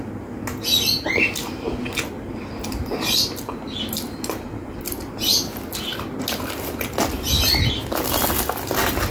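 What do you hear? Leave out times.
Close-miked eating sounds: chewing and mouth smacking.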